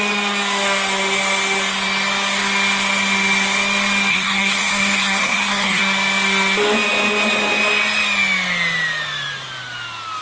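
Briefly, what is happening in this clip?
Power tool motor running with a steady hum and hiss.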